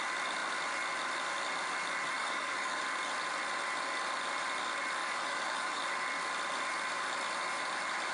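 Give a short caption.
Milling machine running steadily under power, its cutter taking a pass on a scope ring mount: a constant mechanical noise with a steady whine.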